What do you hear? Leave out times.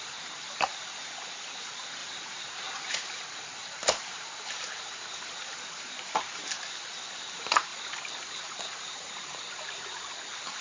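Shallow stream trickling over rocks, with sharp clacks of stones knocked together as they are set in place in the stream bed, about a dozen at irregular intervals.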